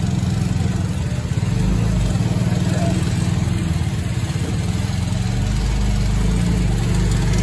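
Motorcycle engines of three-wheeled loaders running steadily as they drive through shallow floodwater, with water splashing.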